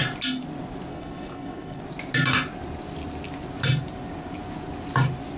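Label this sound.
kitchen utensils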